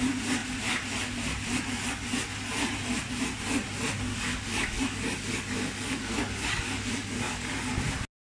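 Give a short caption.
Rotary die cutting machine running steadily as it cuts double-sided tape, with a low hum and a fast, even clicking from its gear-driven rollers.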